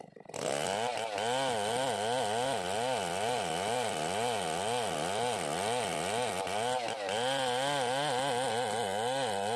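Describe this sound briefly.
Two-stroke chainsaw ripping a matoa log lengthwise.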